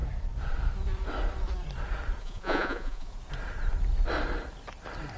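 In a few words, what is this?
breathing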